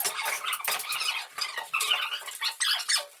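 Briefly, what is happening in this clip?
Hand tools scraping over sand and mortar, with pieces of broken marble clinking and knocking together: a dense, uneven run of clicks and scrapes.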